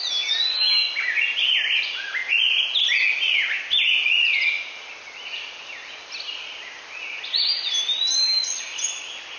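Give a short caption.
Birdsong: several birds chirping and whistling in jumbled phrases that come and go, some notes sliding up and down, over a faint steady hiss.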